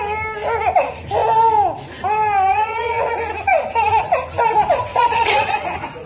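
A baby laughing and squealing, a run of short high-pitched laughs and shrieks.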